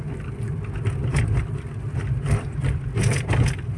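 Steady low rumble of a car on the move, heard from inside, with a few short knocks about one and a half to three and a half seconds in.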